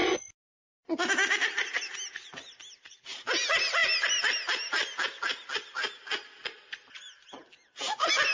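A person laughing hard in quick high-pitched pulses, breaking off briefly twice.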